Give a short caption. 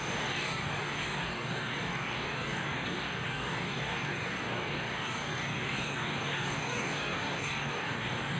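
Steady background noise: a low rumble with a hiss over it, even throughout.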